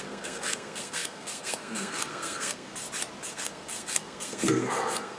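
Sanding stick rubbing in quick, light back-and-forth strokes, about three or four a second, on a small plastic model part, cleaning up the sprue gate marks. A brief low murmur a little under four and a half seconds in.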